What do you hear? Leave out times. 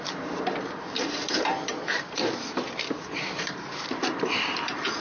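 Wrench and pipe cheater bar working on the tooth-pocket bolts of a Rayco stump grinder's cutter wheel: irregular sharp metal clicks and clinks.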